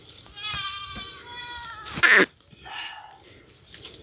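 Steady high insect buzz. Over it, a thin, high, wavering call lasts about a second and a half. Just after two seconds comes a short, loud, noisy burst.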